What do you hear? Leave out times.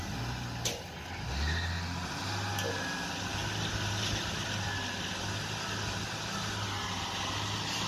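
Diesel engine of a wheel loader running, its speed rising and falling as it works under load.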